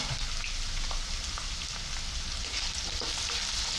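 Sliced onions, green chillies and garlic cloves sizzling in hot oil in a non-stick wok, with a spatula stirring them and clicking and scraping on the pan now and then.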